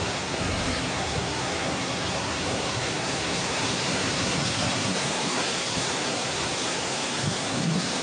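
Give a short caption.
Steady, even rushing noise throughout, with a few brief light knocks from the camera being handled.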